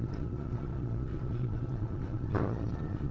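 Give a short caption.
A steady low hum, with faint clicks and taps of someone eating by hand from a plate.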